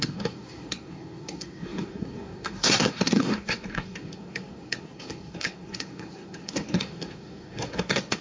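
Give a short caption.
Irregular clicks, taps and knocks of an LED TV's circuit board being handled and fitted back onto the TV's sheet-metal back chassis, its cable connectors plugged in. A few louder knocks stand out.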